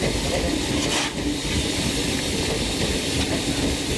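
Steady hiss of steam from the Fairy Queen, an 1855 steam locomotive, standing with steam up, over a low rumble.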